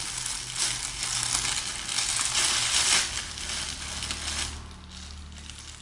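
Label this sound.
plastic bag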